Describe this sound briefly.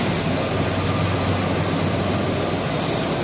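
Automatic tank polishing machine running, its motor-driven polishing wheels grinding along a stainless steel tank shell with a steady noise.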